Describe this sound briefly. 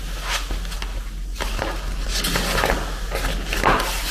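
A few faint clicks and taps over quiet room tone.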